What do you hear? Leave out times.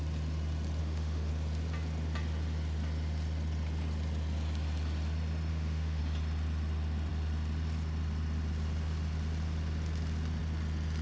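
Volvo EC35C mini excavator's diesel engine running steadily, driving a RUT hydraulic brush mower head working through brush. A constant low hum with no break or change in pitch.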